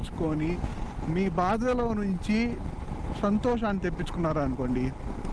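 A man talking steadily over a constant low rumble of wind and motorcycle riding noise.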